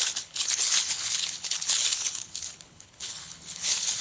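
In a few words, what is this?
plastic bag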